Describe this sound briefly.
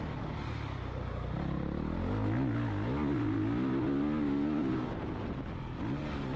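Honda CRF450 four-stroke single-cylinder motocross bike ridden hard around a dirt track, its engine revving up and dropping back again and again.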